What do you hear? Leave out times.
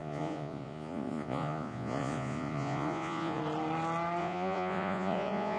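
Autobianchi A112's small four-cylinder engine revving hard through a tight cone slalom, its pitch climbing and dropping again and again as the driver accelerates, lifts off and shifts gear, with tyre squeal in the turns.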